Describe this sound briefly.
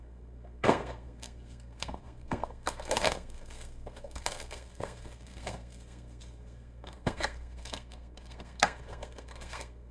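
Plastic wrap and cardboard of a sealed 2021 Absolute Football trading-card box being torn open and handled, with the foil pack inside rustling: irregular crinkling, tearing and sharp clicks.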